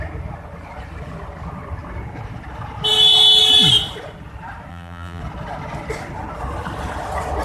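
A vehicle horn sounds once for about a second, about three seconds in, over a low steady rumble.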